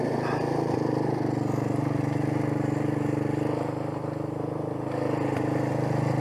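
Quad ATV engine running steadily at low revs, easing slightly about four seconds in and picking back up a second later.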